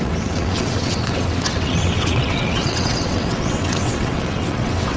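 Outdoor ambience of a group walking on wet paving: a steady low rumble, scattered footstep clicks and a few short rising bird chirps.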